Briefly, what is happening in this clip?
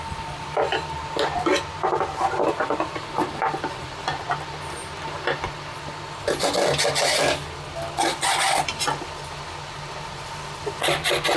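Cordless drill driving screws into laminated particleboard in repeated short bursts.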